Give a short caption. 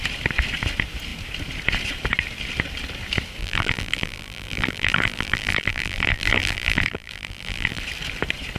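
A wooden dog sled running over a snowy trail behind a husky team.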